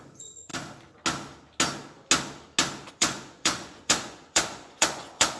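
Hammer blows at the top of a steel trellis door being fitted: about eleven sharp strikes, roughly two a second, each ringing briefly.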